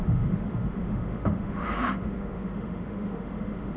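Steady low engine and cabin hum of a car crawling at walking pace, heard from inside the car. There is a single click about one and a half seconds in and a short hiss around two seconds in.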